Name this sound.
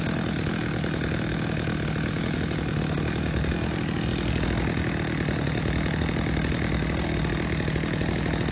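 chainsaw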